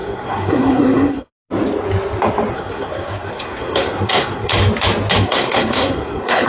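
Kitchen utensils knocking against a plastic sieve and bowl while green pani puri water is strained: a quick run of about ten sharp taps, some four a second, starting about four seconds in.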